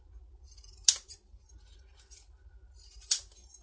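Scissors snipping through the seam allowance of a sewn seam, two sharp cuts: one about a second in and another near the end.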